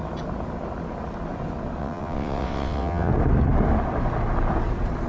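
Wind buffeting the microphone, a steady rush that swells into a stronger gust a little past halfway.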